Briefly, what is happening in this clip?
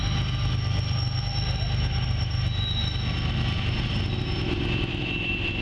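BNSF freight train of empty intermodal well cars rolling past with steady wheel and rail noise and a low hum. Sustained high squealing tones come from the wheels on the curve and slowly drift in pitch.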